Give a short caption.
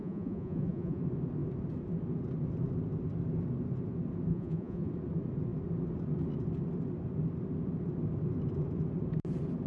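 Steady road and engine noise inside the cab of a Nissan NV200 van driving along a paved road.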